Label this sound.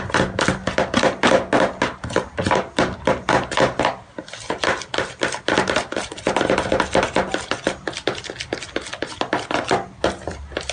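spoon stirring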